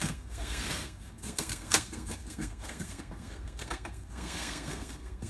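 Corrugated cardboard box flaps, cut along the top, being bent down and folded inward by hand. They give irregular creaks, crinkles and taps.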